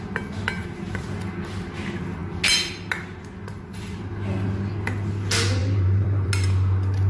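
Utensil clinking and knocking against a mixing bowl while stirring seasoned flour, a scatter of sharp clinks with the loudest about two and a half seconds in.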